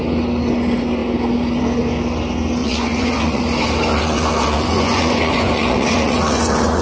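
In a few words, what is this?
wood chipper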